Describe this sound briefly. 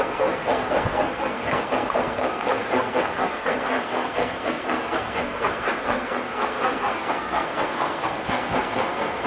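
Steam locomotive working under power.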